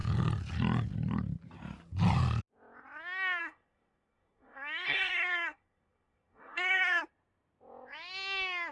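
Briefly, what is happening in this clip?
A run of different animal sounds: a few short calls over high chirring.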